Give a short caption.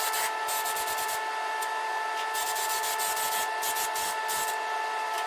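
Paint sprayer spraying: a steady hiss over a fixed-pitch whine, with the high hiss breaking off and resuming many times as the gun is triggered on and off.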